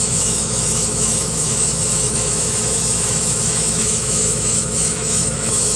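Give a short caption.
Airbrush paint-spraying setup running: a steady hum under a continuous hiss of air, with short spells of sharper hiss as the airbrush sprays semi-gloss black lacquer.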